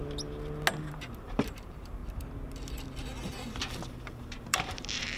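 A few sharp metallic clinks and knocks from a spinnaker pole and its end fittings being handled on a sailboat deck, spread out with two close together near the end, and a short rustle just before the last one.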